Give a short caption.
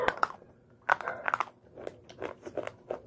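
Close-miked crunching and chewing of slate pencil: sharp, dry crackles as the brittle clay breaks between the teeth.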